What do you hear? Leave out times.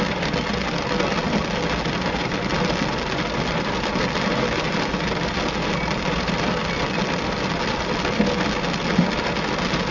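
Steady rain falling on glass, an even hiss of drops with a few single louder taps standing out now and then.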